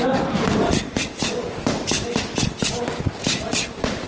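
Boxing gloves striking a hanging heavy punching bag in rapid combinations, about a dozen sharp thuds in quick succession.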